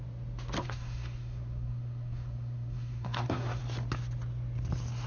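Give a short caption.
Thin paper leaflets handled by hand, rustling in three short bursts with a couple of light clicks.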